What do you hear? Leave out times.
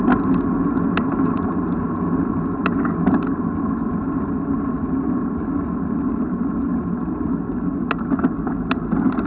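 Steady wind and road noise from a bicycle being ridden, with scattered sharp clicks and rattles.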